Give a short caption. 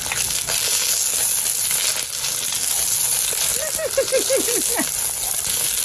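Bánh xèo sizzling in hot oil in a nonstick pan, a steady crackling hiss. Short clicks and scrapes of silicone and wooden spatulas come as the folded pancake is turned over.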